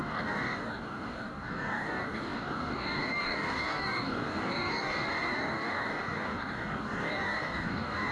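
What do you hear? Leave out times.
Bixler RC plane's electric motor and pusher propeller whining steadily in flight, heard from the onboard camera over a constant rush of wind. The whine's pitch wavers slightly and dips briefly a few times.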